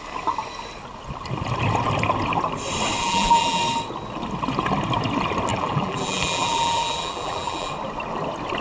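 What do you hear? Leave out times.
Scuba regulator breathing underwater.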